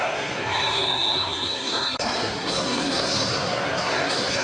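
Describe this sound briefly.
Echoing gym sound of a basketball game: a basketball bouncing on the hardwood floor amid steady, indistinct crowd chatter, with a few short high-pitched squeaks.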